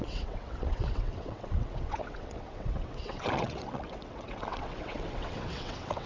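Water lapping and splashing around an inflatable raft, with a low wind rumble and scattered soft clicks and rustles. One louder rustle comes about three seconds in.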